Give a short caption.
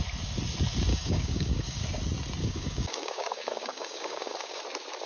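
Satay skewers sizzling on a grill, a steady hiss.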